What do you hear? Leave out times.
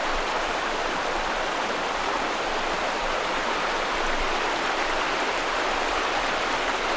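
Fast, high-running stream rushing steadily, an even wash of water noise.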